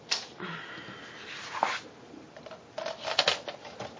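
Sheets of paper and card sliding and rustling, with several sharp clicks and clatters as a plastic paper trimmer is handled and set down on a cutting mat. There are single clicks about a third of a second in and just before the two-second mark, then a quick run of clicks and rustles near the end.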